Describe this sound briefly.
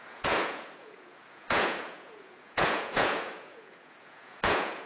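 Colt M4 short-barrelled rifle in 5.56 mm, fitted with a Troy Industries Claymore muzzle brake, fired in single shots: about fourteen sharp cracks at uneven intervals, some in quick pairs, each trailing off in a short echo.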